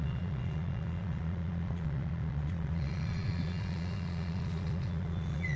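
A steady low mechanical hum that holds the same pitch throughout, with a faint high whine joining about halfway through.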